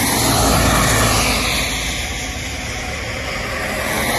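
Traffic noise on a wet road: the rushing hiss of tyres on wet pavement swells about a second in, fades, and swells again near the end.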